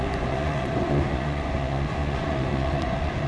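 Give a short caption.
Class 455 electric multiple unit running at steady speed, heard inside the carriage: a steady traction motor hum with constant tones over the rumble of wheels on rail.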